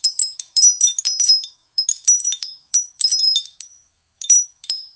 After 12 years it was time to contribute to this wonderful website. Some recordings of my mother's wind chimes.
They are wooden, metal, or glass and i recorded them with a sm7b, focusrite preamp. unedited and unprocessed, though trimmed.
I'll try to record them all.
knock, unprocessed, wind-chime, metal, windchime